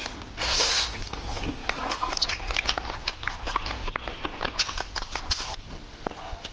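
Close-miked eating sounds: wet mouth clicks and chewing as sliced ham is eaten off a skewer, with a breathy hiss about a second in.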